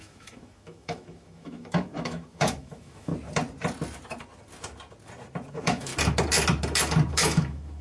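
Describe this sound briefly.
A zinc-plated steel fuse and relay holder being handled and fitted against a car's steel body panel.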